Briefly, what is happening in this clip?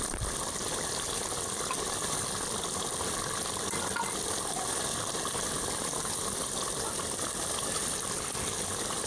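Lid lifted off an aluminium cooking pot.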